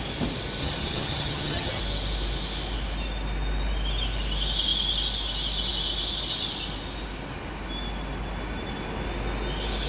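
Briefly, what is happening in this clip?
LNER Class 800 'Azuma' train rolling slowly through a station, a steady low rumble of wheels on the rails throughout.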